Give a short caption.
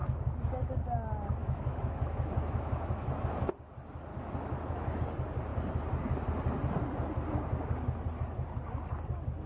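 Shallow surf washing and splashing around the feet, with wind on the microphone, over a steady low, evenly pulsing throb like an idling boat engine.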